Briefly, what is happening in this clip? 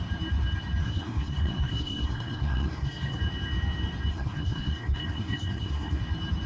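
Union Pacific diesel-electric locomotives running in a rail yard: a steady low engine rumble with a constant high-pitched whine over it.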